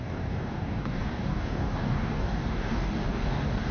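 Steady low rumble of a car's engine and tyres, heard from inside the cabin while driving in slow freeway traffic.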